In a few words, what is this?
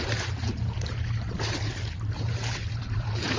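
water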